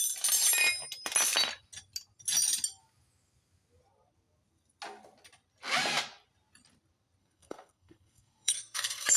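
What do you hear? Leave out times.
A power driver with a socket spins off the exhaust mounting bolts in about a dozen short bursts, some with a rising whine as the motor spins up.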